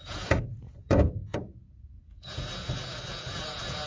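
Power drill with an extension bit driving a screw into a plastic dome light housing. The motor runs briefly at the start, there are a few sharp knocks, and then it runs steadily for nearly two seconds near the end.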